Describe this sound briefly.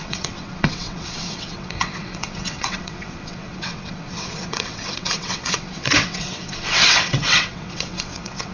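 Blue painter's tape being pulled, torn and pressed along the edges of a wooden box frame, heard as scattered short rips and rustles with light knocks of the frame on the mat.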